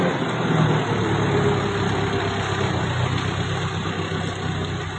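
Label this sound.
forklift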